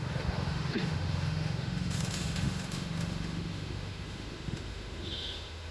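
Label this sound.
tree climber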